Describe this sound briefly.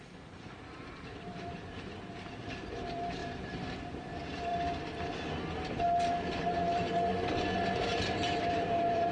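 Heritage electric tram running on its line: a dense rumble and clatter of wheels on rail with a steady whine from the motors and gears, heard from on board.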